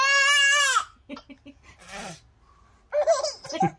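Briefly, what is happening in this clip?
Baby laughing in about five high-pitched, wavering peals with short pauses between them.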